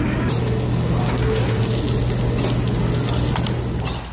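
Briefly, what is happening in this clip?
Pork sizzling on a charcoal tabletop barbecue grill, with a few sharp clicks of metal tongs turning the meat over a steady low hum.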